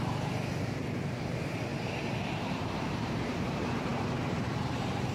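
Steady low rumble of motor traffic.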